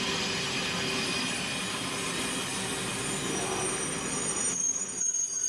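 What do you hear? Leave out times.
CFL Class 2000 (Z2) electric multiple unit passing, a steady mix of wheel-on-rail noise and motor whine with high squealing tones.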